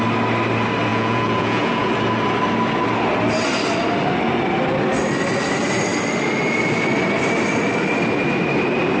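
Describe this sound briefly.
New York City Subway (L) train pulling out of an underground station: the traction motors whine in tones that rise as it gathers speed, over the steady running noise of wheels on rails.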